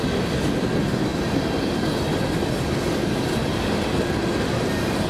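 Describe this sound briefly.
Coal hopper cars of a freight train rolling past at speed, a loud steady rumble with the wheels clattering over the rail joints.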